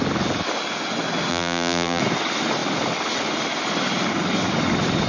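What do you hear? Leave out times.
Helicopters running on the ground: the steady rumble and whine of turbine engines and turning rotors from a CH-53 heavy-lift helicopter and an MQ-8C Fire Scout drone helicopter.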